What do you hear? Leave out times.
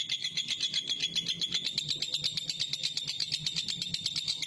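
Lovebird singing one long, unbroken trilling chatter of very fast high-pitched ticks.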